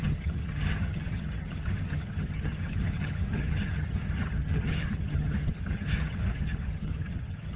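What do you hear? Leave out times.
Wind buffeting the GoPro's microphone as a mountain bike is ridden over grass, with rumble and small rattling knocks from the bike on the uneven ground.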